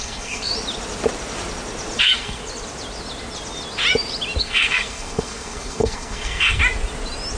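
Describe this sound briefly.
White-winged grosbeak calls: short, sharp notes repeated at irregular intervals, at times in quick runs, with a higher fast trill now and then.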